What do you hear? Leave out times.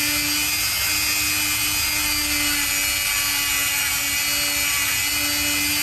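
Small pen-style rotary tool running with a steady whine, its bit grinding against the metal housing of a small brushed DC motor.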